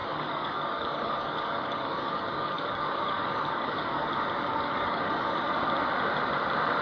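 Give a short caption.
Polyethylene foam sheet extrusion line running: a steady mechanical drone with a faint steady hum.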